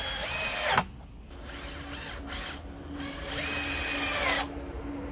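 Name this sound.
cordless drill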